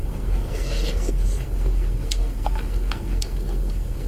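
Close-up eating sounds of someone chewing cooked lobster meat picked from the claw. A short breathy rush comes about a second in, then several small sharp clicks.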